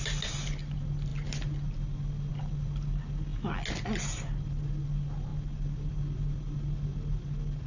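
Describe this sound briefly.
Close-up eating sounds: chewing, with a few sharp clinks of metal cutlery against a ceramic plate.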